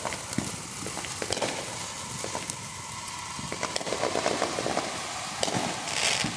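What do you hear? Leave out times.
Phantom Fireworks Crown Jewel ground fountain.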